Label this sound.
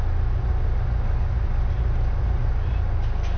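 boat engine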